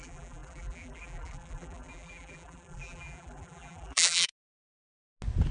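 Wind buffeting an action camera's microphone, with faint bird chirps. About three and a half seconds in comes a short loud noise, then a second of dead silence, then heavier wind rumble.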